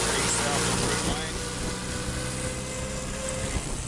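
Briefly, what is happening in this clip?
A 1924 Bullnose Morris Cowley driving in top gear, heard from its open cab.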